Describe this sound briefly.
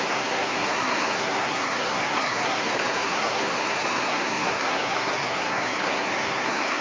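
Heavy rain pouring down steadily, a dense, even hiss of water that neither builds nor eases.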